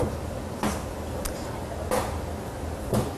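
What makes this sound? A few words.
rolling pin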